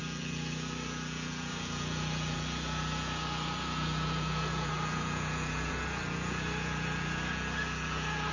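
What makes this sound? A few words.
lawn mower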